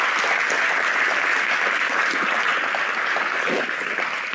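Audience applauding, the clapping fading off near the end.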